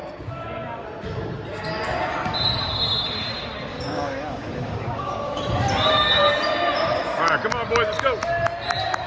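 Indoor volleyball play in a gym: the ball being struck, sneakers squeaking on the hardwood floor and players' and spectators' voices echoing in the hall. A quick run of sharp slaps comes near the end.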